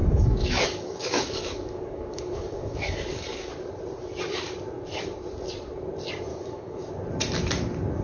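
White athletic tape being pulled off the roll and laid around the ankle: a string of short ripping sounds, the loudest two close together near the end.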